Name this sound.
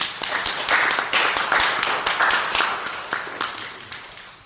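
applause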